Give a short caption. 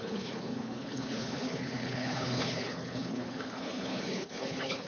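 A motor vehicle engine running.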